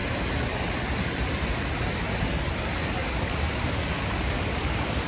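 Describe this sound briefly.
Steady rain falling on a city street, an even hiss with a low rumble underneath.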